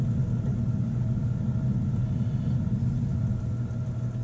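A steady low machine hum, with a few even tones held throughout.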